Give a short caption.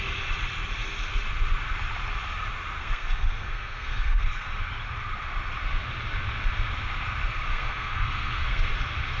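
Steady wind rush on a moving action camera's microphone.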